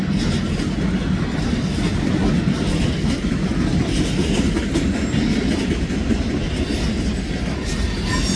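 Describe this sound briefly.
Freight trains rolling past: a steady rumble and clatter of freight cars on the rails.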